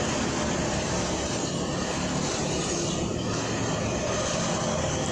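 Steady low background rumble with no distinct strokes or clicks.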